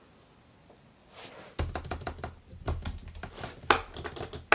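Irregular clicks and taps of fingers working small buttons, starting about two seconds in, with the sharpest clicks near the end.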